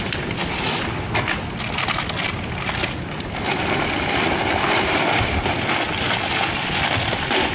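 Plastic carry bag and plastic-wrapped packets crinkling and rustling as items are taken out and handed over, with scattered small ticks and one sharper tick about seven seconds in.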